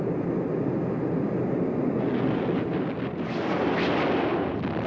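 Anti-tank bomblets from a BL-755 cluster bomb going off across a target area: a continuous rumble of overlapping blasts that turns sharper and more crackling from about two seconds in.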